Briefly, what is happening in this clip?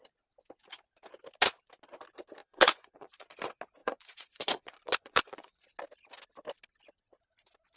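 Wooden boards being handled on a workbench.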